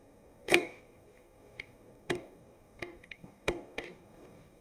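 Sharp metal clicks and clacks, about eight at irregular intervals and the loudest about half a second in, from the gears and shift forks of a 1958 VW split-case gearbox being shifted by hand and with a screwdriver.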